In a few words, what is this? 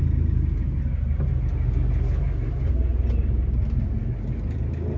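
boat engine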